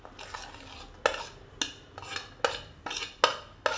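A spoon scraping against a dish in a run of short strokes, about two a second, moving chopped vegetables and corn into a bowl of curd.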